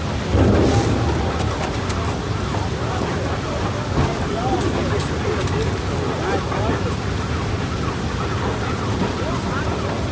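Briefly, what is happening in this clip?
Steady rushing noise of a large building fire burning, with distant shouting voices.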